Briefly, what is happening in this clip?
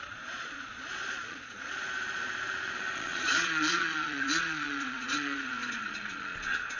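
Several motorcycle engines revved in repeated short blips, each rev falling away in pitch, over a steady engine drone. Sharp cracks come in among the revs.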